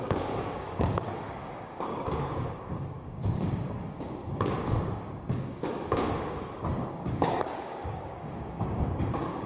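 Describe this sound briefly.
Squash rally.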